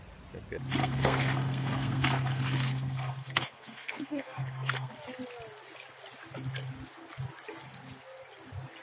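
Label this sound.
boat motor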